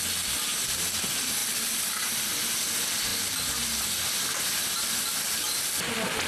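Thin-sliced pork sizzling steadily on a 6 mm thick bare iron griddle plate, stirred with metal tongs that tap the plate lightly a few times.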